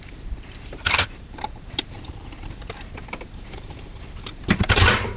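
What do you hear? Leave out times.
Handling noises from dismantling the metal enclosure of an AGA Thermovision display unit.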